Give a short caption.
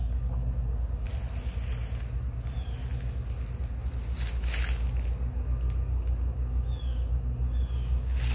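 Outdoor ambience: a steady low rumble.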